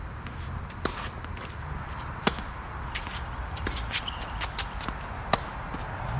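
Tennis rally on a hard court: sharp pops of racket strings hitting the ball and the ball bouncing, loudest about two and five seconds in, over a steady low rumble.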